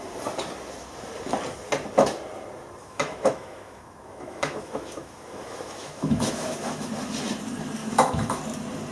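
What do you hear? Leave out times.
Scattered clicks and clunks of a milling machine's hand-operated one-shot lubrication pump and its handle being worked.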